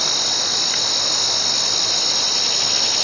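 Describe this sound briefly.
Steady, high-pitched chorus of insects trilling without a break.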